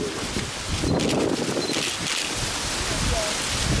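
Fresh figs poured from plastic buckets into plastic crates: a soft tumbling and rustling, loudest a little over a second in, with smaller pours around two seconds in.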